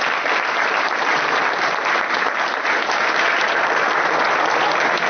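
Lecture-hall audience applauding: a steady, dense patter of many people clapping their hands.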